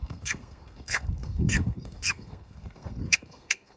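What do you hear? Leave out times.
A horse cantering on a lunge line in a sand arena.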